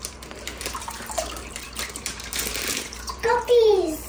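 Water poured from a plastic bag into an aquarium, trickling and splashing into the tank, with the bag crinkling. A child's voice is heard briefly near the end.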